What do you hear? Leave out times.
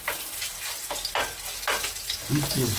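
Kimchi pancake batter sizzling in hot oil in a frying pan, with several sharp clacks of cooking utensils against the pan.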